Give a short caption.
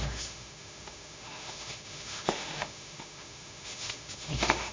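Hands handling cross-stitch fabric in an embroidery hoop.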